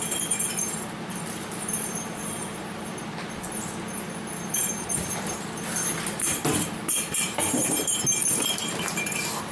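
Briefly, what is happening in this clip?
Pugs whimpering and giving short yips, with scattered small high clicks.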